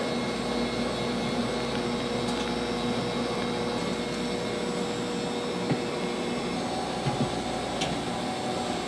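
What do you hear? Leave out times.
Steady whirring hum of a motor-driven machine, with a few light clicks and knocks over it.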